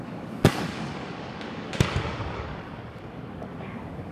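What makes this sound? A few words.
fireworks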